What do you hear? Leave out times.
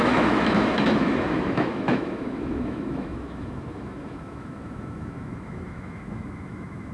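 Class 117 diesel multiple unit passing close by.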